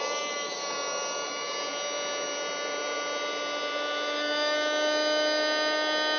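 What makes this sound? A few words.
air pump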